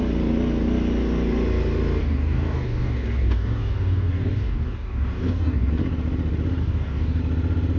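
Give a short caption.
Adventure motorcycle engine running under load on a rough dirt trail, its note rising and falling with the throttle. A few short knocks and clatter as the bike goes over rocks.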